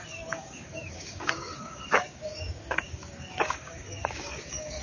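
Outdoor rural ambience recorded by a phone's microphone: a steady high insect trill runs throughout, with a few irregular soft taps, typical of footsteps while walking. The sound cuts out abruptly just before the end.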